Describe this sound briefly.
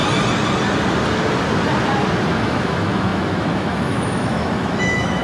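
Electric multiple-unit train running through, a steady rumble of wheels and running gear.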